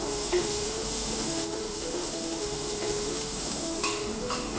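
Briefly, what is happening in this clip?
Chopped onion and garlic sizzling in a hot nonstick kadhai, stirred with a wooden spatula that scrapes and taps the pan a few times.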